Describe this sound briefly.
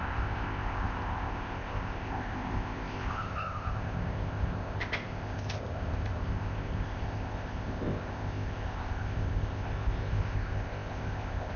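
Road traffic flowing steadily along a busy city street: passing vehicles' engines and tyres make a continuous low hum.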